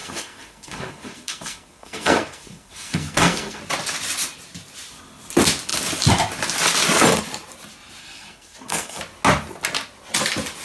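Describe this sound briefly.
Kitchen handling noise: about half a dozen separate knocks and clatters, with quiet stretches between them.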